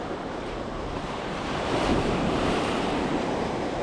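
Sea waves washing onto the shore, with wind buffeting the microphone; the surf swells louder about two seconds in.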